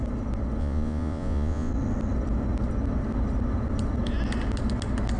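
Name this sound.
rocket engine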